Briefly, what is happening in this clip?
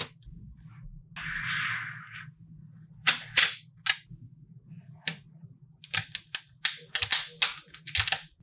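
Small magnetic balls clicking and snapping together as strips and sheets of them are pressed into place: many sharp, irregular clicks, with a few short sliding rustles. A steady low hum runs underneath.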